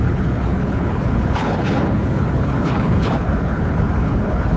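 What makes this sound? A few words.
vehicle engines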